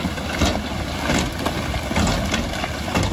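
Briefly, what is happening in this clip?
Bulldozer's diesel engine running steadily.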